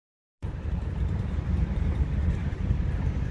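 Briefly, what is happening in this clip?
Silence.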